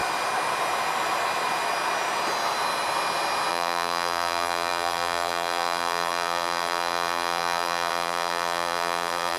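Electric heat gun running steadily, a constant rush of blown hot air, aimed at a laptop motherboard's graphics chip to reflow its solder.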